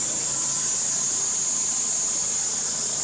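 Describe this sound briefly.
Wood-Mizer LT-15 band sawmill cutting through a pine log, its Kohler Pro-15 petrol engine running under load while the band blade gives a high, steady squeal.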